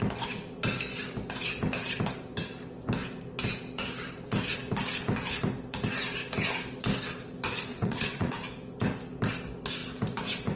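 Utensil clinking and scraping against a bowl as egg salad is stirred, in uneven quick taps about three a second.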